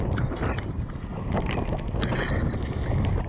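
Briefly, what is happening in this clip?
Wind buffeting a helmet-mounted camera on a mountain bike descending a wet, muddy trail at speed, with tyres running through mud and the bike clattering over bumps in frequent short knocks.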